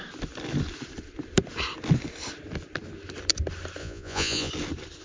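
Hands working a clip-on neck pad onto a car seat's cloth headrest: soft rubbing of fabric with scattered small plastic clicks, a few of them sharp.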